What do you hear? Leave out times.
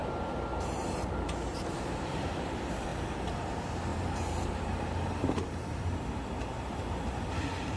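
Steady rumble and hiss of workshop machinery and compressed air around a pneumatic vacuum glass lifter.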